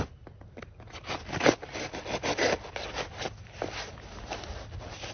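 Irregular scraping and rubbing strokes of digging in soil and cardboard by hand, planting onion sets.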